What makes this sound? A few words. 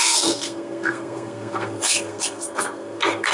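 cordless drill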